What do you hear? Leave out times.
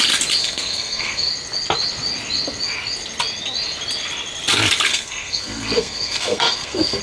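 Insects chirping in a steady run of quick, evenly spaced high pulses.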